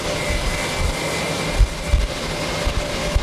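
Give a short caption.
Distant jet airliner's engines at takeoff thrust, a steady rushing hum with faint whining tones as the aircraft lifts off.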